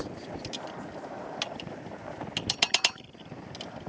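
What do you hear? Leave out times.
Hands working metal hardware by hand.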